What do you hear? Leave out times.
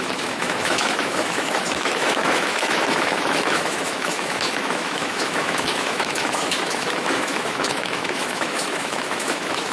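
Steady rain falling, with a dense stream of separate raindrops clicking over an even hiss.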